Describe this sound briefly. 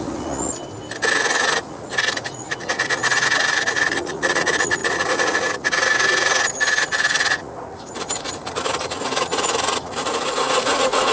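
An engine valve being hand-lapped into its seat with a suction-cup lapping stick and grinding compound in a Briggs & Stratton flathead block.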